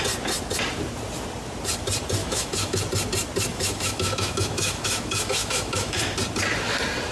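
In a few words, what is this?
paintbrush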